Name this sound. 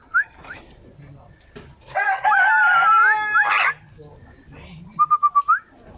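rooster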